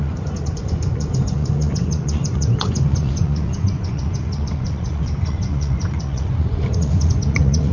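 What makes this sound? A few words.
animal chirping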